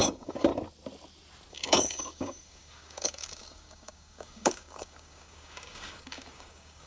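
Tools being handled at an open plastic tool case: a scattered series of metal clinks and knocks as a core drill bit and its adapter are taken out and fitted together. One clink rings briefly about one and a half seconds in, and the sharpest knock comes about four and a half seconds in.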